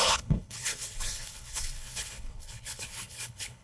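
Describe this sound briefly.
Handheld rotary tool spinning a felt polishing wheel against a small brass part; its motor whine dips and recovers in pitch again and again as the wheel is pressed on and eased off.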